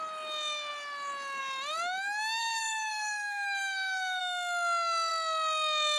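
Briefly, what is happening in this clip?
Fire truck siren on a 2015 E-One Quest 100-foot rear-mount aerial ladder truck, sounding on an emergency run.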